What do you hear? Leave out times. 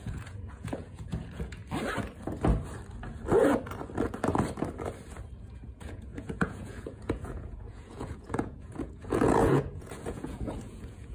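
Metal zippers on sling bags being pulled along in short separate strokes, mixed with rubbing and scraping as the bags are handled.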